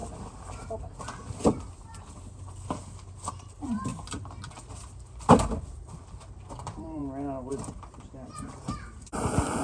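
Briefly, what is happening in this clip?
Split firewood being stacked.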